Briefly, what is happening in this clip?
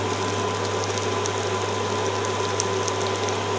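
Steady hum of an induction cooktop running under a wok of grated potato and egg bhaji.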